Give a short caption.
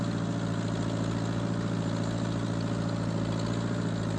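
Half-track tractor engine running at a steady speed as the tractor drives, heard close up from the tractor itself; the pitch holds constant throughout.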